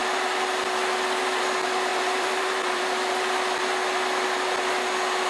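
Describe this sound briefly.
Shop vacuum running steadily, a constant whine over a rush of air, as it sucks sawdust up its hose through a bucket cyclone dust collector.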